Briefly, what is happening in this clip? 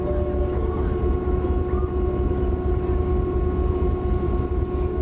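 Icebreaker sightseeing ship's engines running steadily, a deep rumble with a constant hum.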